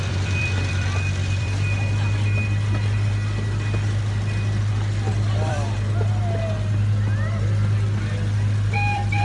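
Steady low hum of the zoo's ride train running as its open passenger car rolls along, with scattered voices of riders. A short two-pitch tone sounds near the end.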